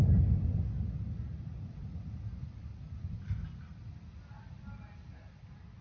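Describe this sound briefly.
Long roll of thunder from a thunderstorm.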